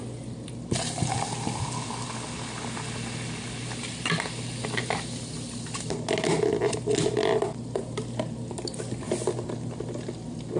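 A frosted plastic tumbler handled close to the microphone: something is poured into it, there are a few sharp plastic clicks and taps in the middle, and a straw sip near the end.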